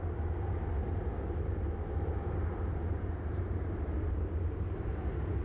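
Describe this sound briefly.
Boeing 777-300 airliner's twin jet engines running steadily at taxi power: a deep rumble with faint whining tones.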